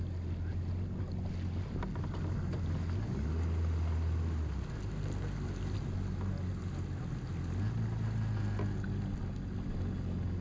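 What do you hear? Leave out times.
Yamaha VXR WaveRunner's 1.8-litre four-stroke engine and jet drive running, its pitch stepping up and down several times as the throttle is opened and eased, over wind and water noise.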